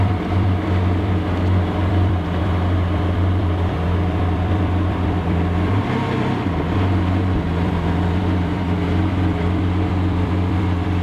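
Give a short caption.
Lamborghini Aventador LP700-4's V12 engine idling steadily, with three short blips in revs spread through.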